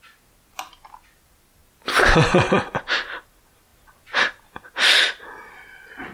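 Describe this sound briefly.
Short non-speech vocal sounds from a person at a microphone.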